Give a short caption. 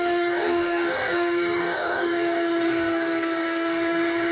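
Honda Magna motorcycle's V4 engine whining steadily at freeway cruising speed.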